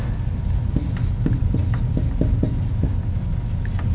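Marker writing on a whiteboard: a faint series of short strokes and taps of the felt tip against the board as a word is written out.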